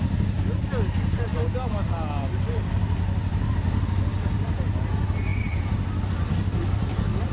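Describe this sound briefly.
Motorcycle engines running steadily with people talking over them.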